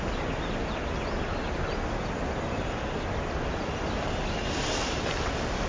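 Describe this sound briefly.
Steady outdoor background noise, an even low rumble and hiss.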